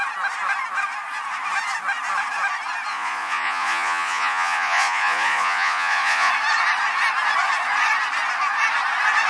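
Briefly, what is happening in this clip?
Huge flock of Canada geese honking together in a dense, unbroken chorus of overlapping calls, growing gradually louder.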